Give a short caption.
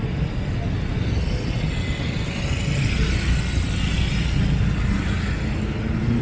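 Busy night-street ambience: voices of passers-by and passing motor vehicles over a steady background din of traffic and crowd.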